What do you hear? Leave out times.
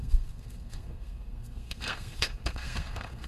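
Album packaging being handled and set down.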